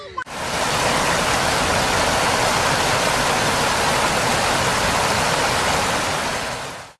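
Heavy water spray from a waterpark play fountain pouring down close by, a dense, steady rush of water that starts about half a second in and cuts off abruptly near the end.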